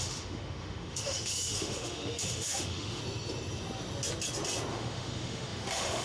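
A handful of short, irregular rustles and clicks of hibiscus leaves and twigs as a rooster pecks and tugs at them, over a steady low rumble.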